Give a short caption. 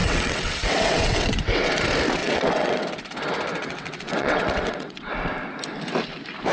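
Mountain bike riding over a dirt singletrack, heard from a chest-mounted camera: tyre noise on dirt with frequent sharp knocks and rattles from the bike over bumps, under a hiss of wind on the microphone.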